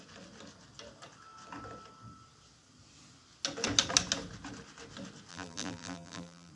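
Wire whisk stirring liquid in an aluminium saucepan, its wires clicking against the pot's sides, quietly at first, then in a quick run of sharp clinks and rattles for about three seconds from a little past halfway.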